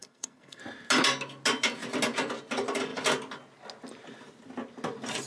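Clicking and scraping of metal as insulated female spade connectors are worked onto the terminals of a microwave oven's lamp socket. A quick run of clicks starts about a second in and lasts a couple of seconds, with a few more clicks near the end.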